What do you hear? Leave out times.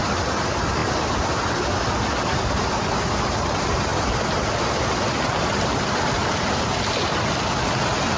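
Steady rush of water in a shallow concrete fish pond.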